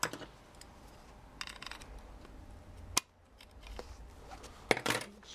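Small pliers clicking on metal as an E-clip is worked onto the central shaft of a BMW motorcycle ignition's Hall-effect trigger can: a few sharp clicks, two of them close together near the end, with light handling rustle in between.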